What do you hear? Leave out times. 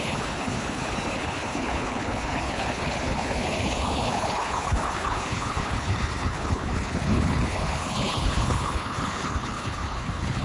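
Cars passing one after another on a rain-soaked road, their tyres hissing through the water on the asphalt, each pass swelling and fading over a steady background wash.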